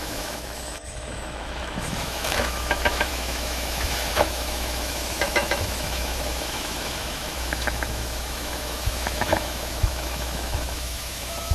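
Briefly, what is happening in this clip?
Stir-frying in a wok over a high-flame gas burner: a steady hiss and sizzle, with the metal ladle clanking and scraping against the wok now and then.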